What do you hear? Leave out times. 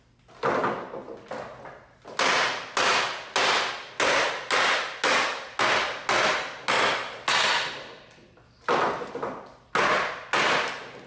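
Hammer blows on a wooden pallet, knocking it apart.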